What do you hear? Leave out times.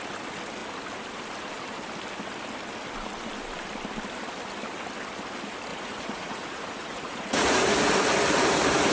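Steady rush of a waterfall on the Hérisson river, a thin stream of water falling onto a shallow pool.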